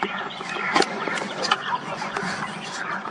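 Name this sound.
birds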